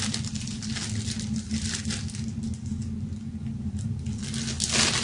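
Clear plastic bag crinkling as a chuck wrench is unwrapped from it, busiest in the first couple of seconds and again near the end.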